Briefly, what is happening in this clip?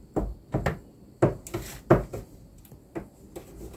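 Footsteps.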